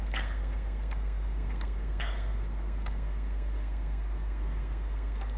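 A few sharp, isolated computer mouse clicks, spaced irregularly, over a steady low hum.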